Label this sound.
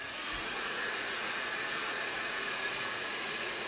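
hair dryer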